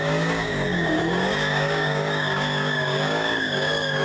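A car spinning its tires in a burnout, its tires squealing in one long steady note that slowly sinks in pitch while the engine revs rise and fall underneath.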